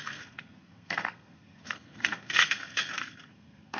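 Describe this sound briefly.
Handfuls of oil-coated green chillies dropped and shuffled by hand into a plastic storage box: irregular light knocks and rustles against the plastic, a few of them sharper.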